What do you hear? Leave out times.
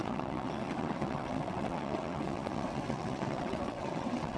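Ride-on scale live-steam train running along its track, heard from a riding car: a steady rolling rumble of small wheels on rail.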